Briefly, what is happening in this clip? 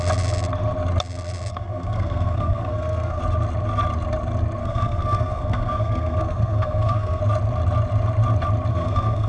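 Riding noise from a bicycle-mounted camera moving along a paved path.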